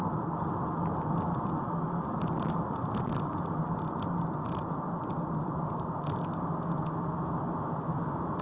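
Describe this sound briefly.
Ford Mondeo Mk3 heard from inside the cabin, its engine running at a steady pitch with a constant hum.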